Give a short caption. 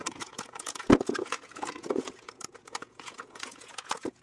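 Black plastic parts and small hand tools being handled on a workbench: an irregular run of clicks, taps and scraping.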